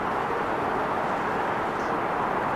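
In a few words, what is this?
turboprop airliner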